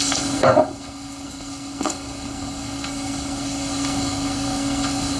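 Small objects handled on a workbench: a sharp tap about half a second in and a softer one about a second and a half later, over a steady low hum.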